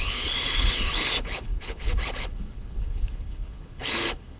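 Cordless drill driving a screw into wood: the motor whines up in pitch over about the first second, then runs in a few short bursts, with one more brief burst near the end.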